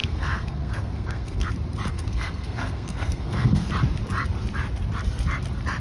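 Pit bull panting on a walk, short breaths about two or three a second, over a low rumble, with a brief low thump just before four seconds in.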